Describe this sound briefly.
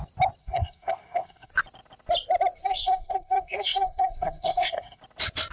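Cinnamon bittern calling.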